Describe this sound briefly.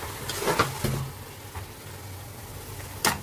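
Minced beef frying in an aluminium pot, sizzling while a metal spoon stirs and breaks it up, the spoon clicking and scraping against the pot.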